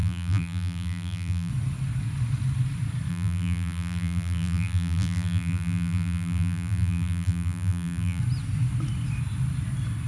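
Outdoor ambience: a steady low rumble with small birds chirping briefly now and then.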